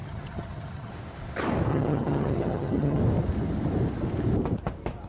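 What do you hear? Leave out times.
A tour bus's engine running as it pulls up.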